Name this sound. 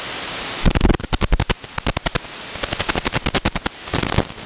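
clicks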